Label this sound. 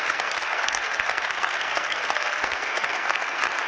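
crowd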